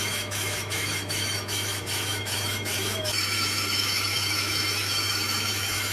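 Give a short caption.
A brake drum being turned on a lathe: the cutting tool scrapes across the spinning drum's braking surface with a harsh hiss over the lathe motor's steady hum.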